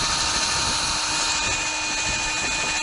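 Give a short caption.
Cordless drill-driver driving a long steel anchor screw through a tent skirt into lake ice.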